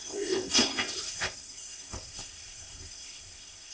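Spatula scraping and stirring chopped onion, garlic and ground masala frying in oil in a metal kadhai: a few sharp scrapes in the first second and a half, then a faint steady sizzle.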